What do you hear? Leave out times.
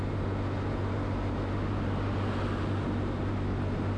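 Yamaha Mio scooter engine running steadily while riding, under a constant haze of road noise.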